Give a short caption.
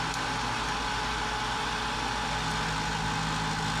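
Todd English Robo Cooker running steadily as it heats a pot of popcorn kernels.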